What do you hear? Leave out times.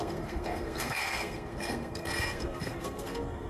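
Sheet-metal flashing strip being handled and laid on an asphalt-shingled roof: light clicks and knocks.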